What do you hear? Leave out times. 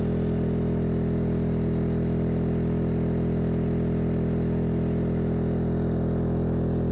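EcoFlow Smart Generator (Dual Fuel) engine running steadily on bottled gas under load.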